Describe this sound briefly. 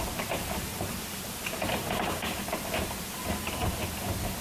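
Hand tools and stiff copper wire being worked inside a breaker panel: scattered clicks, taps and scrapes.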